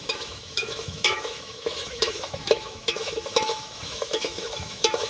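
Metal ladle stirring meat in an aluminium pot, clanking and scraping against the pot about twice a second so the pot rings, with the meat sizzling as it fries.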